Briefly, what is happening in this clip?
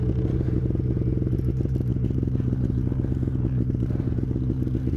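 Snowmobile engine idling with a rapid, even putter.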